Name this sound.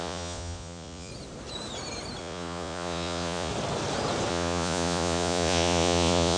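ocean waves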